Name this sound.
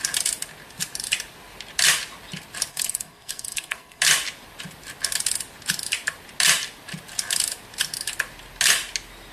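camera shutter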